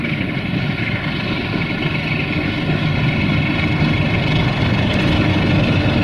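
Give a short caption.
060-DA (LDE2100) diesel-electric locomotive with its Sulzer engine running as it hauls a container freight train past.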